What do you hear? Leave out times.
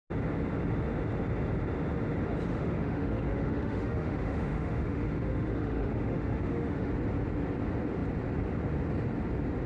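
Steady airliner cabin noise at cruise: the jet engines and rushing air make an even, unchanging drone heard from a window seat.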